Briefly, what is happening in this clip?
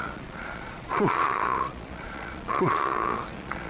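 A man breathing hard.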